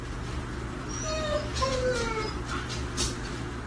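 Two faint, short animal calls about a second in, the second falling in pitch, over a low steady hum.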